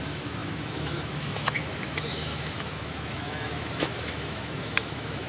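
Outdoor ambience with faint, distant bird chirps over a steady low hum, and a few sharp clicks scattered through it.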